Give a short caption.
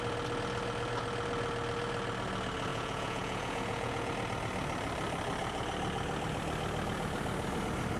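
Tractor engine running steadily.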